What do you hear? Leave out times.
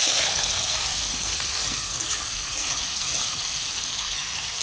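Sliced potatoes frying in hot oil in a metal kadai, sizzling steadily.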